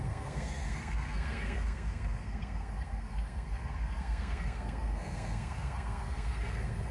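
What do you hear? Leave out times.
Road traffic: cars and trucks passing one after another over a constant low engine rumble.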